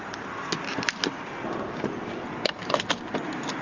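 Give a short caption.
Gas pump fuel nozzle being handled and pushed into a car's filler neck, with many sharp metallic clicks and clatters, over a steady rushing hiss of fuel flowing.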